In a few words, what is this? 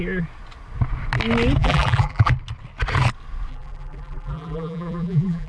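rustling leaves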